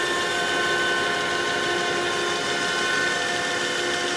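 Tata truck with a 250-horsepower diesel engine held at its 80 km/h top speed on a chassis dynamometer: a steady drone of engine, drivetrain and rollers with a steady high whine over it.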